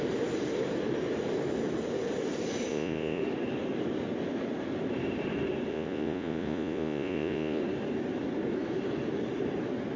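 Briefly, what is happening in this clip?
R143 subway car running through a tunnel, heard from inside the car: a steady, loud rumble.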